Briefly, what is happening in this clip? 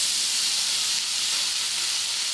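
Whole marinated catla fish sizzling loudly in a hot iron pan.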